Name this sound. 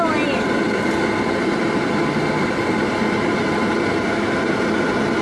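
engine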